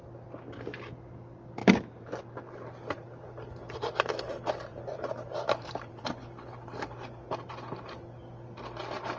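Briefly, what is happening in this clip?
A small cardboard box of loose screws being opened and handled: screws clinking and rattling against each other and the cardboard as they are picked out.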